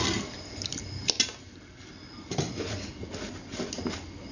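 A steel spoon clinking against a steel kadai of sugar water: two sharp clinks close together about one and a half seconds in, with fainter knocks around them.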